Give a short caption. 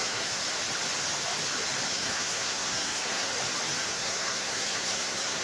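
Small waterfall pouring down a stone face into a shallow rocky stream: a steady rush and splash of falling water.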